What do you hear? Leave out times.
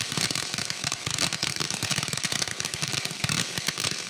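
Black Cat Fountain & Finale 200-gram firework fountain going off.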